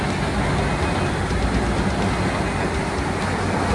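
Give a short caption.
CBI 6400 CT horizontal grinder running steadily under load as it grinds wood waste, its 1050-horsepower engine giving a low, even hum under a constant rushing noise.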